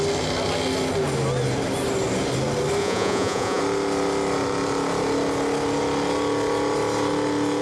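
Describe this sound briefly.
Gasoline V8 engine of a Chevrolet pickup at full throttle, pulling a weight-transfer sled.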